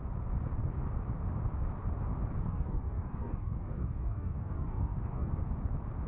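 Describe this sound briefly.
Steady wind noise on the microphone of a paraglider pilot's camera, a low rushing blast from the airflow of flight that stays at an even level with slight surges.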